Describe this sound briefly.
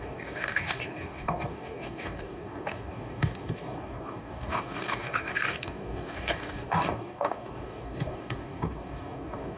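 Knife chopping vegetables on a wooden cutting board.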